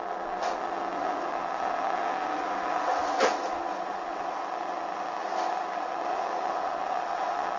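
Hoover Dynamic washing machine in its spin cycle, the motor whining steadily as the drum turns with suds and water still in it. A single sharp click about three and a half seconds in.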